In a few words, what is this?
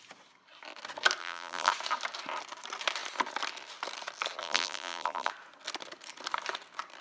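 plastic packaging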